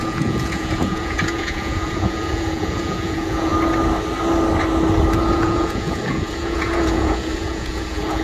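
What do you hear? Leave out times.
New Holland TM 190 tractor's diesel engine running steadily under heavy load, pulling a subsoiler through dry ground.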